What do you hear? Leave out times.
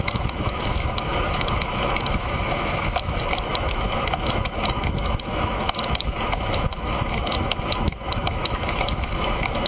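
Wind rushing over a handlebar-mounted camera's microphone on a road bike moving at speed, with tyre noise on asphalt.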